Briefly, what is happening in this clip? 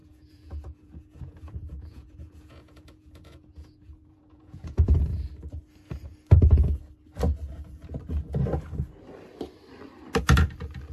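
Handling noise from a small Peavey Backstage guitar amp being taken apart.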